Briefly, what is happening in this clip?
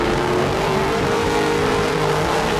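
Dirt modified race car's V8 engine running hard at racing speed, heard loud from inside the cockpit.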